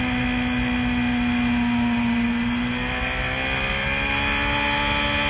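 Sport motorcycle engine held at a steady pitch through a corner, then rising in pitch from about halfway through as the bike accelerates. Wind rushes over the onboard camera's microphone.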